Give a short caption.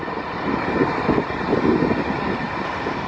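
An Indian Railways Garib Rath express of ICF coaches behind a WAP-5 electric locomotive passing at speed.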